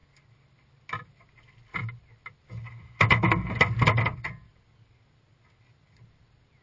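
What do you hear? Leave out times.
Irregular knocks, rattles and splashy clatter as a smallmouth bass is played and landed from a bass boat's front deck, over a low steady hum.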